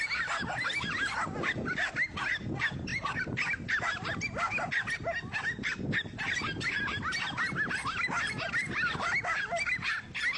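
Several dogs barking and yelping at once, short overlapping calls forming a continuous din.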